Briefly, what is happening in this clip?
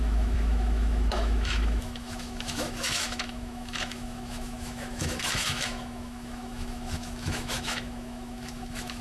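Chef's knife slicing through pressure-cooked pork belly.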